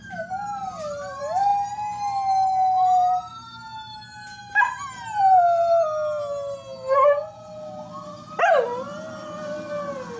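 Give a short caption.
Fire truck sirens wailing, several slow rising-and-falling tones overlapping, while a one-year-old chihuahua–pit bull–terrier mix dog howls along in long wavering howls.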